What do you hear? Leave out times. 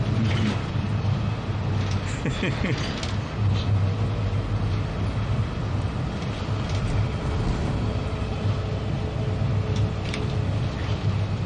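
Single-decker bus at a stop.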